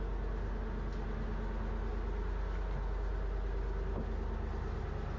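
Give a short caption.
Fishing boat's engine running steadily at an unchanging speed, a constant low drone.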